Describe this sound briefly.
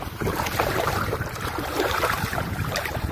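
Water rushing and splashing along a small sailboat's hull while under sail, with wind buffeting the microphone.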